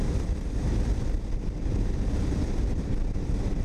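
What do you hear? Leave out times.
Steady, loud rumble of wind buffeting the microphone of a motorcycle at cruising speed, with the bike's engine running underneath.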